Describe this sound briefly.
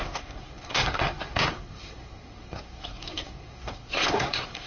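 Handling noises of a picture frame being taken apart by hand: scattered clicks, knocks and rustles as the back panel comes off, the paper insert is lifted out and the glass is handled.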